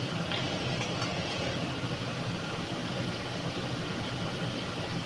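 Steady low mechanical hum with an even hiss, unchanging throughout, with a few faint light taps about half a second in.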